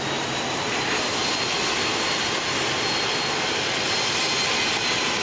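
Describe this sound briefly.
Twin rear-engined jet airliner taxiing, its engines giving a faint high whine that dips and rises slowly, over a loud steady wash of rain and wet-road noise.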